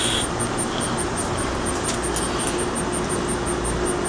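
Steady low background rumble with a faint hum and a faint, regular high-pitched ticking of about six a second.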